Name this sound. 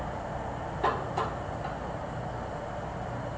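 pipeline valve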